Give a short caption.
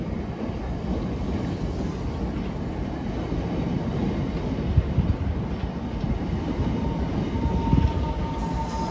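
Two coupled Southeastern Class 465 Networker electric multiple units arriving and running slowly along the platform, with a steady heavy rumble of wheels on the rails.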